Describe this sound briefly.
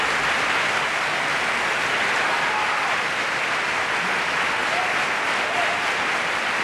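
Theatre audience applauding after an opera number, breaking out just as the singing stops and quickly swelling to steady, dense applause.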